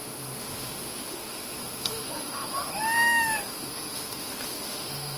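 A macaque gives one clear, arched coo call about three seconds in, a pitched call that rises and falls, with a few faint squeaks just before it. Under it runs a steady high-pitched insect drone.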